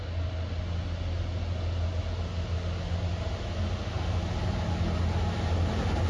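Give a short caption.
Class 66 diesel locomotive's two-stroke V12 engine running with a steady low hum as it approaches, growing louder.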